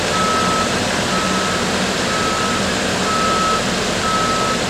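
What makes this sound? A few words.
backup alarm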